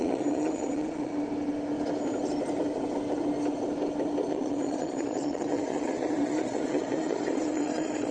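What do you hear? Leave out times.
Radio-controlled scale Caterpillar bulldozer working dirt: a steady hum from its drive and hydraulics, with rough track and ground noise.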